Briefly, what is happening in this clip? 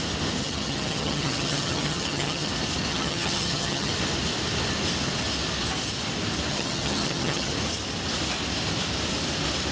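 Freight train's covered bogie wagons rolling past with a steady rumble of wheels on rail.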